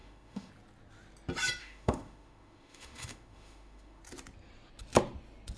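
Chinese cleaver cutting chili peppers on a plastic cutting board: a few separate knocks of the blade striking the board at uneven intervals, the loudest about five seconds in.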